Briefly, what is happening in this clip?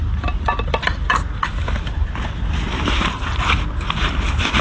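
Rustling and crinkling handling noise with scattered sharp clicks and knocks.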